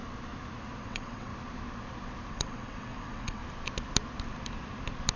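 Air-cooled desktop PC running under full Folding@home load, its fans, including the GeForce 8800 GTS graphics card fan at 75% speed, giving a steady whirring hum with a thin high tone above it. A few light clicks come through on top.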